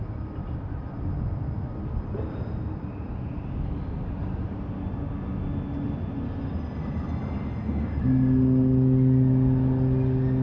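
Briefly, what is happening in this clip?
A steady rumbling noise.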